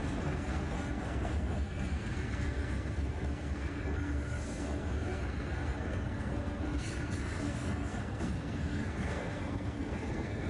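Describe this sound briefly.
CSX freight train's cars (covered hoppers, boxcars, autoracks) rolling past at a crossing: a loud, steady rumble of steel wheels on the rails.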